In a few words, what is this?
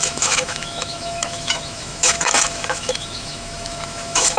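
clicks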